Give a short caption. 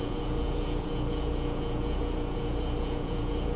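Trane 17 SEER two-stage heat pump outdoor unit running steadily: a compressor hum with two steady tones over the condenser fan's rush.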